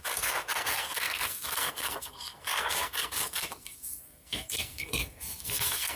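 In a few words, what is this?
paper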